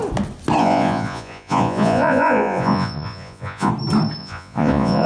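Dogs growling as they tug at a towel between their teeth, with two higher, rising-and-falling whining calls, one about two seconds in and one near the end.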